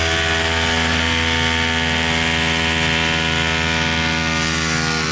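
Hilti cordless rotary hammer drilling into a plastered wall, running steadily at full speed as it bores one of a row of holes along the top of the wall.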